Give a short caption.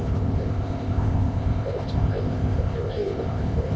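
Cabin sound of a Wright GB Kite Hydroliner hydrogen fuel-cell double-decker bus under way: a steady low rumble from road and running gear, with a thin steady whine on top. Faint voices of other passengers come and go.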